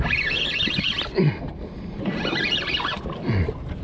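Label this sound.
fishing reel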